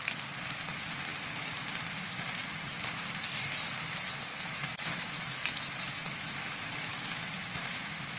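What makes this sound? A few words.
sunbird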